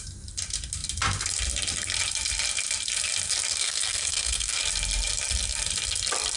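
Mustard seeds sizzling and crackling in hot oil in a pressure cooker, the first step of a tempering. A dense hiss full of sharp little crackles starts about half a second in and keeps on steadily.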